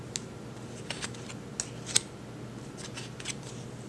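Poker chips clicking against each other as they are handled: a few faint, sharp clicks at irregular intervals.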